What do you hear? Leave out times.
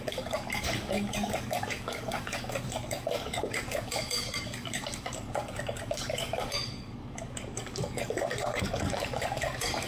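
A fork beating raw eggs in a glass mixing bowl: rapid, continuous clinking and tapping of the tines against the glass.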